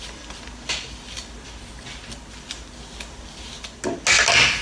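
Wide-tooth comb drawn through detangled hair, giving faint scratchy rustling strokes. About four seconds in there is a short, loud rush of noise.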